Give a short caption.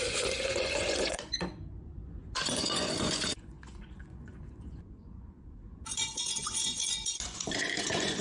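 Liquid poured into a glass bowl in several bouts, the pitch rising as the bowl fills.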